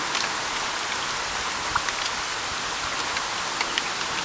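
Heavy rain dripping from the forest canopy onto a creek's surface: a steady hiss with scattered sharp plinks of single drops, one louder plink about two seconds in.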